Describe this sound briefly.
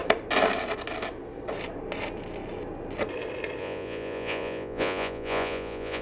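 Stick (arc) welding on a steel drum: the arc crackles and sizzles in irregular stretches that stop and restart as the rod is struck, over a steady hum.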